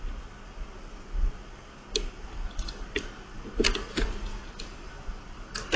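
Computer keyboard keys being pressed: about ten short clicks, starting about two seconds in, some coming in quick pairs.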